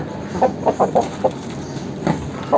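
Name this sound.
chicken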